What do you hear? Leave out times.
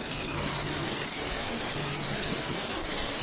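Late-summer evening insect chorus.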